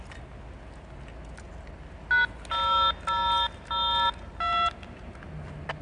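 Five touch-tone (DTMF) dialling beeps from a railroad radio scanner, starting about two seconds in and spaced a little over half a second apart, the first one short. They play over a steady low rumble.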